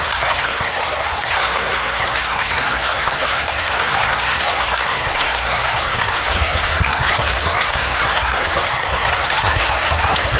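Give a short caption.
Steady trickling and bubbling of water circulating in a home aquarium, with many small splashing ticks.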